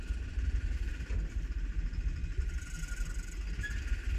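Tractor engine idling steadily with a low rumble.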